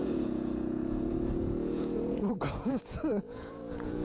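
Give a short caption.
RIJU MRT 50 manual-shift 50cc moped engine, ridden slowly in first gear, its pitch rising and falling again and again.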